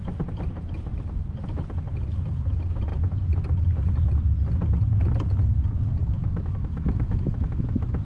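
Wind buffeting the microphone as a steady low rumble, swelling in the middle, with scattered light clicks and creaks.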